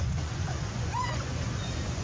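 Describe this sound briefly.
Steady low outdoor rumble with a few short, high animal calls.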